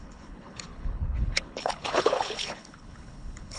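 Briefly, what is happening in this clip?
Water sloshing against the hull of a sit-on-top kayak.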